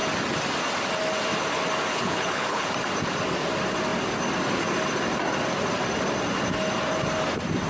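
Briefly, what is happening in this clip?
Embraer regional jet's turbofan engines running as it rolls along the runway, heard at a distance as a steady roar.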